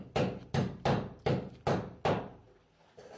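Seven sharp knocks in an even rhythm, a little under three a second, each with a short ringing decay, then stopping about two seconds in.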